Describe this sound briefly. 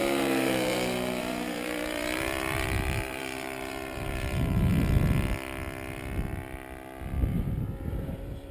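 Radio-controlled Extra 260's YS 120 glow engine running a straight pipe, flying overhead, its pitch sweeping up and down as the plane passes and changes throttle.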